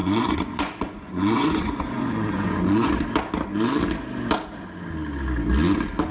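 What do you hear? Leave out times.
Exhaust of a 2015 Audi RS3's turbocharged 2.5-litre five-cylinder, loud, being blipped again and again while the car stands still.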